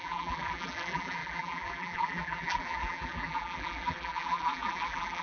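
Small electric motor of a battery-powered motorized Thomas toy engine whirring steadily as it runs across carpet, with a single faint click about halfway through.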